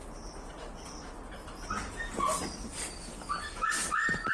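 Dog whimpering: a quick run of short, high-pitched whines near the end.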